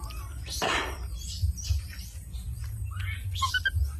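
A single sharp crackle about a second in, then a few short high chirps near the end.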